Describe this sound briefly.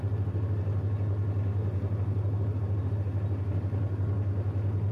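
Riding lawn tractor's engine running steadily at a low, even hum while driving across grass.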